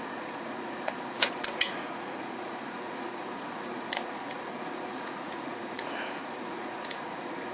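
Sharp plastic clicks and taps from the parts of a model airliner being handled and fitted together: a quick cluster of four about a second in, then single clicks every second or two, over a steady hiss.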